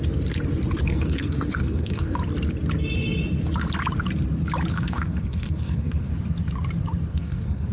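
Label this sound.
water splashing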